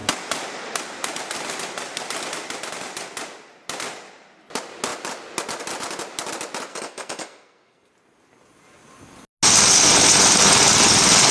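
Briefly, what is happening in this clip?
Many rifles firing at once in rapid, overlapping shots, a squad of Marines shooting at range targets.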